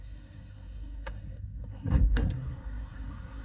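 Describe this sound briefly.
A car's doors and trim working.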